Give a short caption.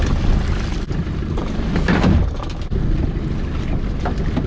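A string of lobster pots hauled up by hand over the side of a small boat: steady low rumble of wind and the boat, with a few short knocks and splashes.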